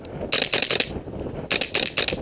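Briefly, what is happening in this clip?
AR-15 rifle fitted with a CMMG .22 LR conversion kit firing semi-automatic, with about twenty sharp shots in quick pairs and triples.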